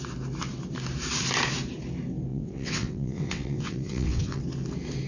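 Paper and plastic packaging rustling softly as gloved hands unwrap and turn it over, with small ticks and one louder crinkle about one and a half seconds in.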